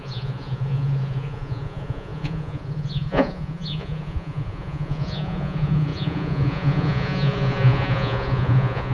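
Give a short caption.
Battery-electric hydraulic power unit of a JLG E300AJP articulating boom lift humming while the boom and jib are moved.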